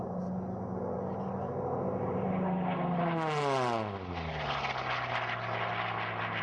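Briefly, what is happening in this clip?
Unlimited-class piston-engine racing warbird at full power, flying two low passes. Each pass builds to a peak.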